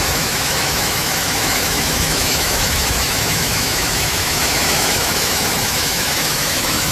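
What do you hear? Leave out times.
Torrential rain falling steadily, a dense even hiss.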